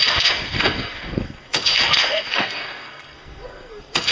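Rifle shots: three sharp cracks about two seconds apart, each trailing off in echo.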